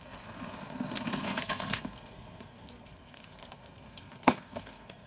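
Scissors slitting the packing tape on a cardboard shipping box and the box being opened: crackling and rustling with small clicks, and one sharp click about four and a half seconds in.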